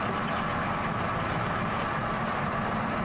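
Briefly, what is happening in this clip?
An RNLI inshore lifeboat's engines running steadily at idle, with no change in pitch or level.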